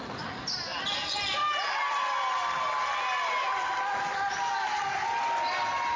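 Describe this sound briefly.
Basketball game sounds in a large gym: the ball bouncing on the hardwood court, sneakers squeaking and indistinct players' shouts, with the hall's echo.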